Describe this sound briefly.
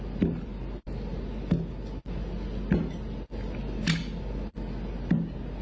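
Plates of food being set down on a table.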